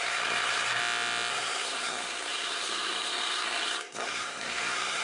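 TIG welding arc buzzing steadily as a lap joint is welded. There is a brief break about three and a half seconds in before the buzz resumes.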